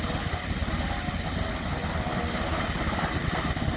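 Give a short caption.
US Coast Guard MH-60 Jayhawk helicopter taking off.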